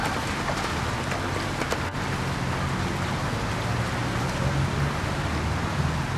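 Steady rain falling on a flooded street, a continuous hiss of water with a low rumble underneath.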